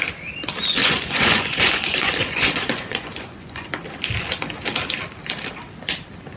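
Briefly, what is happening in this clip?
Plastic zip-lock freezer bag crinkling as it is handled.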